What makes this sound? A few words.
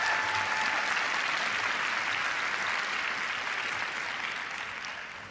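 applause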